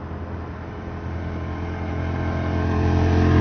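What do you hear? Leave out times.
Road vehicles passing by one after another, each one's engine hum and tyre noise swelling and fading.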